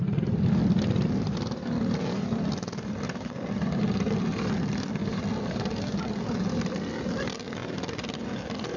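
A group of motorcycle engines running, a loud steady drone that holds throughout.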